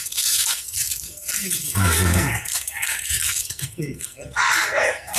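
Dry crinkling and crackling rustles, with a short low voice about two seconds in.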